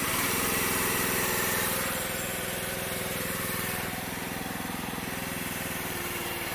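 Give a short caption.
Small gas engine repowering a Case 444 garden tractor, running under throttle as the tractor drives.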